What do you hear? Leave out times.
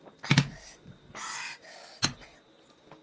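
Close-miked eating: lips smacking and wet chewing as chicken and rice are eaten by hand, heard as many small irregular clicks.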